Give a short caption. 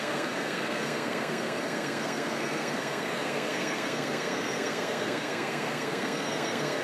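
Five-axis CNC mill cutting a turbocharger compressor wheel under flood coolant: a steady rush of coolant spray and cutting noise with a constant high spindle whine.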